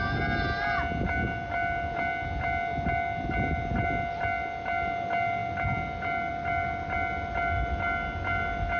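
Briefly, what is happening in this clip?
Japanese level-crossing alarm ringing steadily while a Shizuoka Railway 1000 series electric train rolls slowly over the crossing.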